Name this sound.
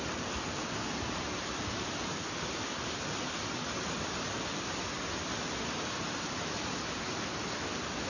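creek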